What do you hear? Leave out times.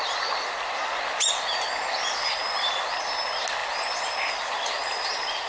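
Small songbirds calling in the trees, including Japanese white-eyes: many short chirping calls, some thin and high, others lower and repeated in quick runs. Steady background hiss, with a few sharp clicks.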